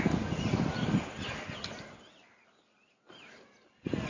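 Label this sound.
bird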